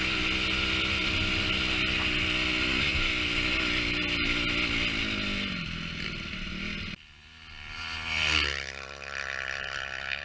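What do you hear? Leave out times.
Honda CRF250R's single-cylinder four-stroke engine running at a steady speed under way.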